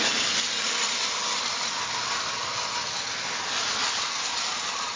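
Vintage Marx electric O-gauge toy train running on its track: a steady whirring rattle of the locomotive's motor and wheels that cuts off suddenly near the end as the train stops.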